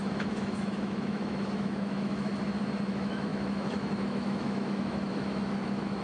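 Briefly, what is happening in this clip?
Volvo B10BLE single-deck bus heard from inside the saloon while driving: a steady low engine and drivetrain drone.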